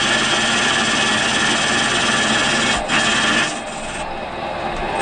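Small metal lathe running, its tool turning down the outside of a model-engine cylinder held in a four-jaw chuck: a steady machining whine and hiss. There is a click about three seconds in, and the hiss thins out for about a second and a half before coming back.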